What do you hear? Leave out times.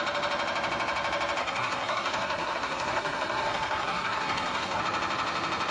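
Hydraulic breaker on a Caterpillar 420E backhoe loader hammering pavement with a loud, fast, steady rattle.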